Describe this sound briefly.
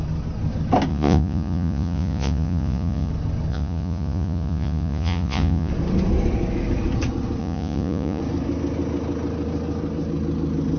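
JCB 4CX backhoe loader's diesel engine idling steadily, heard from inside the cab, with scattered clicks and knocks.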